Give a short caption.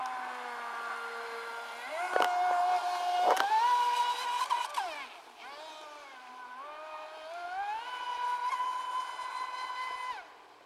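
Electric RC powerboat (MHZ Lizard) with a KB 45-77 brushless motor on a 6S pack, running at speed: a high motor whine that rises and falls in pitch with throttle and turns.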